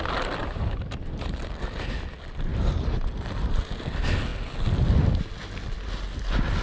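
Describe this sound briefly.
Plastic bags of packaged snacks rustling and crinkling as they are handled and carried, with wind on the microphone.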